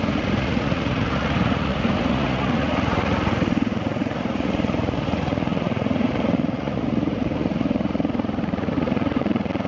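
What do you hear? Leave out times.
MV-22B Osprey tiltrotor flying low with its proprotors tilted up, a loud, steady beat of rotor blades over turboshaft engine noise.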